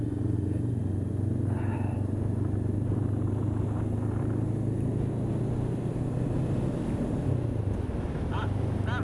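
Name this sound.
motorcycle engine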